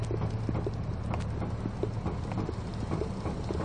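Footsteps on asphalt, heard as irregular light clicks, over a steady low hum.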